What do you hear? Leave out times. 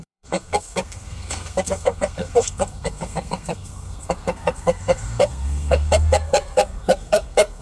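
Shamo gamecock clucking: a quick, steady run of short repeated clucks.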